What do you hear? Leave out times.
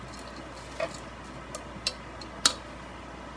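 A plastic spatula stirring corn in a metal saucepan, knocking against the pot a few times.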